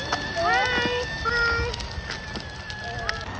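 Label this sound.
ride-on toy motor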